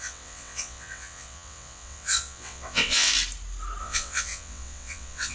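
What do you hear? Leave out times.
Scattered small metal clicks and taps as needle-nose pliers grip and pull pins out of the wafer stack of a Bricard Supersureté lock core.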